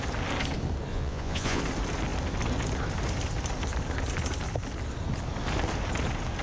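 Downhill mountain bike running fast over a dirt and gravel trail, heard on a helmet camera: a steady low rumble of wind on the microphone and tyres on the ground, with short knocks and rattles from the bike over bumps.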